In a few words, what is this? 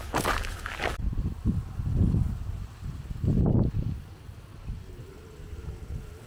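footsteps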